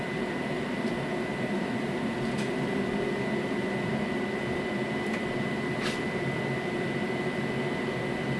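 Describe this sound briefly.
Steady hum inside a moving tram car, with a thin steady high whine from its electrical equipment, as the tram runs slowly. A couple of faint clicks sound about a third and half way through.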